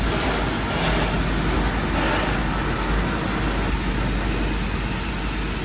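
Heavy truck engine running steadily: a low, even rumble.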